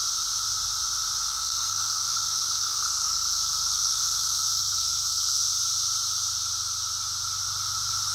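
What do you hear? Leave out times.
Chorus of Brood X periodical cicadas.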